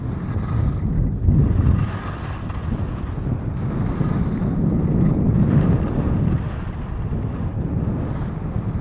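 Wind rumbling on a handheld action camera's microphone while skiing downhill, with skis scraping over packed snow. The scraping hiss swells and eases every few seconds.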